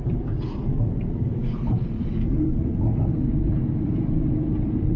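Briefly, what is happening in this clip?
Cabin noise inside a Nissan GT-R: its twin-turbo 3.8-litre V6 and the tyres make a steady low rumble at a light-throttle cruise of about 80 km/h on a cool-down lap.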